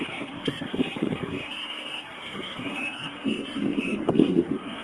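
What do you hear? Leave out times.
Irregular rustling and knocks from movement and handling in dense brambles, with a scattered run of short, high, thin notes at changing pitches in the background.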